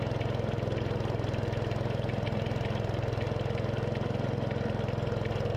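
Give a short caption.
Small petrol engine of a 7 1/4-inch gauge miniature railway locomotive running steadily as it hauls the train.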